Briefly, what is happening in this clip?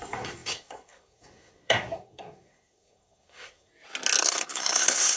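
Turning gouge cutting into a large alder blank spinning on a wood lathe.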